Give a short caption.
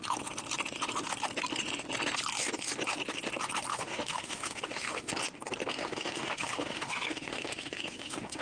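Close-miked mukbang eating sounds: a person chewing and biting into Indian curry with rice, with many irregular wet mouth clicks and smacks.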